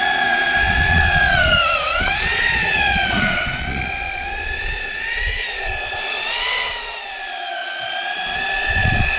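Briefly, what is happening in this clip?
Electric fishing reel winding in a hooked fish from depth: a steady motor whine that wavers and sags in pitch as the load on the line changes.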